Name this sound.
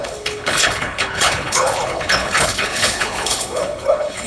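dog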